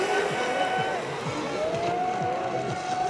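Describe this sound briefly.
Radio-controlled offshore racing boat's motor running at speed across the water, a steady high pitch that wavers up and down as the boat turns.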